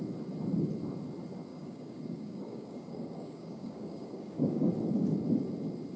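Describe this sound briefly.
Thunder.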